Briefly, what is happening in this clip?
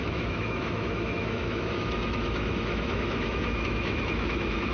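Diesel engine of a tractor-mounted combine harvester running steadily at a loud, even pitch.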